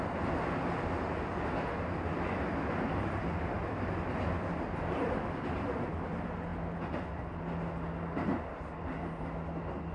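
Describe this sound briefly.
Keisei 3000 series electric commuter train running between stations, heard from inside the car: a steady rumble of wheels and motors.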